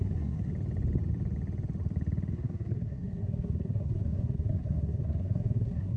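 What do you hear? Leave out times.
Engine of an open off-road buggy running under way.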